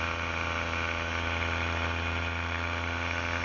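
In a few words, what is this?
paramotor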